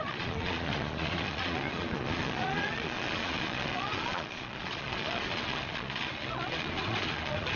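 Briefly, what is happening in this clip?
Big Thunder Mountain mine-train roller coaster running along its track, a steady loud rattle and rumble of the train, with riders' voices and short cries now and then.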